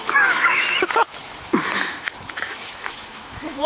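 Excited high-pitched shrieks and laughter from a small group, with a few sharp clicks in between and talk picking up again near the end.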